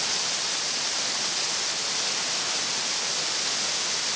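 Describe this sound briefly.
Small cascades of a rocky creek spilling over low stone ledges into a pool: a steady rushing hiss of water that stays even throughout.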